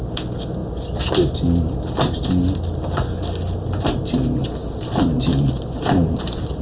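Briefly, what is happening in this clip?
Comic books in plastic bags being handled and stacked one by one.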